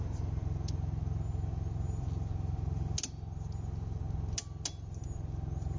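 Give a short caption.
Double-pole circuit breakers snapping on in a home breaker panel.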